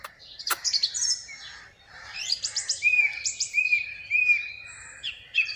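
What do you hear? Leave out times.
Young Alexandrine parakeet chattering in bouts of rapid, high chirps and trills.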